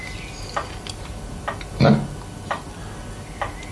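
Forks tapping and scraping on dinner plates during a meal: a few light, scattered clicks.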